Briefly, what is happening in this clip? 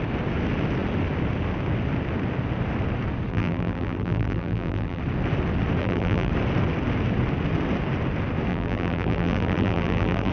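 Wind rushing and buffeting over the microphone of a Honda CB500 motorcycle cruising at a steady speed, with the parallel-twin engine's steady low hum underneath.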